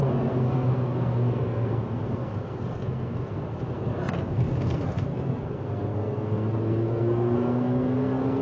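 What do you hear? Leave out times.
2006 Ford Fiesta ST150's 2.0-litre four-cylinder engine, with a cone air filter and resonator-deleted exhaust, heard from inside the cabin while driving.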